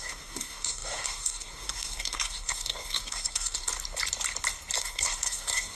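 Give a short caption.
Piglet smacking and chewing with its mouth: a quick, irregular run of sharp clicks.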